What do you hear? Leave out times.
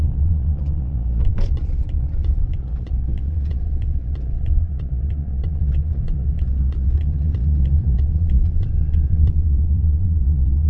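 Car driving slowly, heard from inside the cabin: a steady low road and engine rumble.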